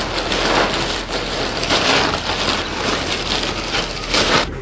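Rustling, crackling noise that swells and fades in several surges, then cuts off abruptly near the end.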